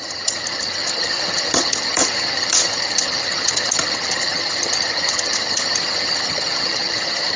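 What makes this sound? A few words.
cricket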